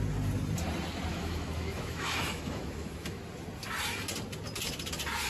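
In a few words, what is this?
engine rumble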